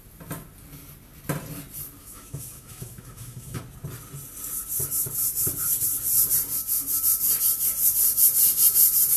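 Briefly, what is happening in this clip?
The blackened bottom of a steel cooking pot being scrubbed hard with a paste of baking soda, toothpaste, flour and vinegar, a fast rhythmic rasping rub. A few light knocks of the pot come first.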